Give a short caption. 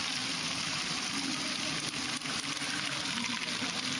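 LEGO Great Ball Contraption running: a steady, dense clatter of many small plastic balls rolling and dropping through the modules, with the LEGO motors and gears that lift them.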